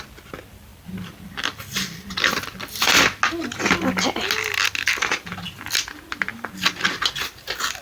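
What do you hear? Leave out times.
Clear plastic toy packaging crinkling and tearing as it is worked open by hand, in irregular crackles and snaps.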